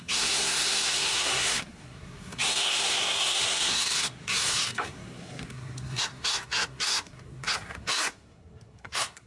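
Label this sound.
cordless drill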